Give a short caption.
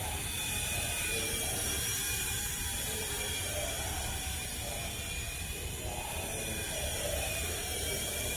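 Nine Eagles Bravo SX micro RC helicopter in flight: the steady high-pitched whine of its small electric motor and rotor, wavering a little in pitch as the throttle changes.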